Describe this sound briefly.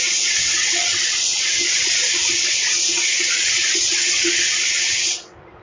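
Compressed-air paint spray gun spraying paint.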